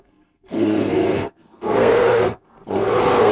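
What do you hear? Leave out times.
Bear roaring.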